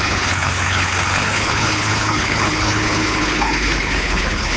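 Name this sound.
tractor engine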